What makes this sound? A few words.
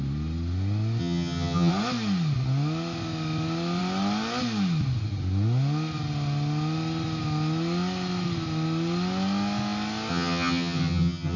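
motorcycle engine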